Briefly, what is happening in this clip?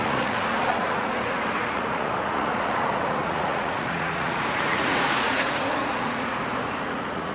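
Road traffic.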